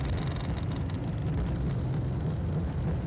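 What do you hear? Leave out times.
Jet airliner's landing rollout heard from inside the cabin.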